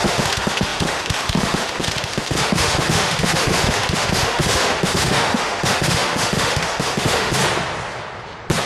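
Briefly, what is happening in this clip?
Fireworks fired from ground mortar racks.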